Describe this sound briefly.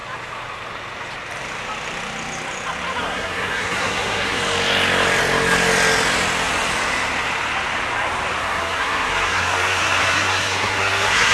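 Street traffic.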